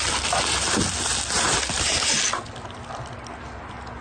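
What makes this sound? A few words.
packaging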